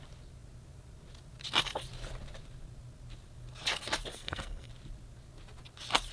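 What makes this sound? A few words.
book pages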